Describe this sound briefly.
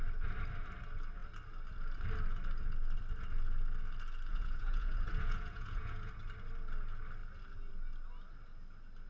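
Open-air wind rumbling and buffeting on the camera's microphone.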